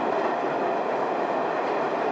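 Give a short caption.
New York City subway train running through an underground station at speed: a steady rail rumble with wheel clatter.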